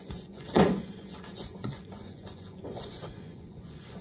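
A glass bottle rolled over a slab of soft clay on a board, a quiet rubbing roll. One sharp knock comes just under a second in and a lighter one near two seconds.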